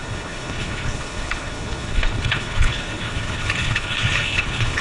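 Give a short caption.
Footsteps and gear movement: a few sharp clicks.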